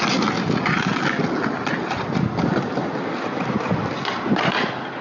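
Skateboard wheels rolling over paving slabs, with sharp knocks about a second in and a louder pair of knocks near the end.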